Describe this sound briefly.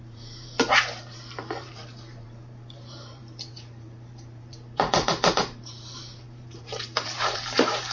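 A spoon stirring macaroni and cheese in a metal saucepan.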